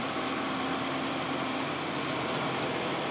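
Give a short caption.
John Deere 7530 Premium tractor's six-cylinder diesel engine running steadily under load while pulling a five-furrow plough through the soil, growing louder as the tractor comes closer.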